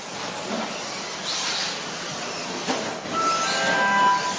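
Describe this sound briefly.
Radio-controlled 4WD short course trucks racing on an indoor carpet track: a steady hiss of motors and tyres.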